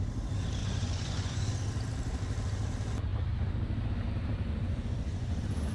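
Trail motorcycle's engine running steadily while being ridden, heard from a helmet-mounted camera, with a low hum and a rushing hiss over the microphone that eases about three and a half seconds in.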